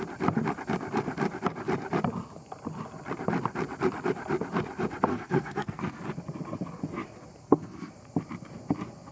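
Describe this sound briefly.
Red onion being grated on a stainless-steel box grater: runs of quick rasping strokes with short pauses.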